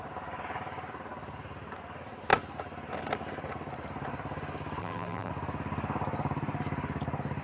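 Handling noise as a phone camera is moved about: a sharp knock about two seconds in, then a few lighter clicks. Under it runs a steady low rumble that grows louder in the second half.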